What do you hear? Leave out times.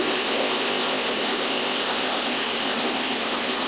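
Multirotor drone's electric motors and propellers whining steadily, heard loud through the drone's own onboard camera.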